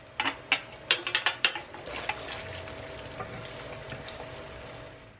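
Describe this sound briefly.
Wooden spatula scraping and tapping flaked smoked fish off a metal tray into hot oil in a pan, over the steady hum of an induction cooktop.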